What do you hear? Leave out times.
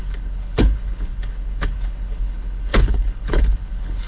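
Plastic door trim panel being pressed and knocked into place on a car door, giving a few sharp snaps and knocks.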